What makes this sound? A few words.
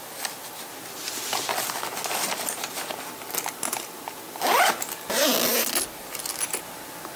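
zipper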